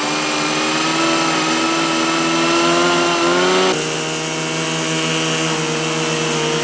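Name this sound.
wood chipper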